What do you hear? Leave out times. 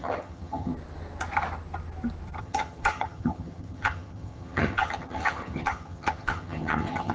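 Irregular metallic clicks and clinks from hand tools and hardware as the nuts holding the fuel pump onto a 1500cc air-cooled VW engine are tightened down.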